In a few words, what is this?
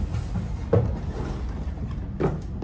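paper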